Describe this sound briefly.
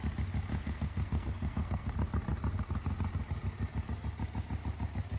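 Ducati 1198's 90-degree L-twin engine idling steadily, with a fast, even pulsing beat.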